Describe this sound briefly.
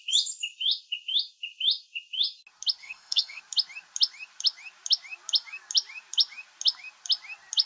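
Common tailorbird calling.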